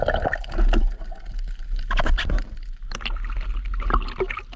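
Water splashing and gurgling around a spearfisher's camera as it breaks the surface, with irregular sharp splashes.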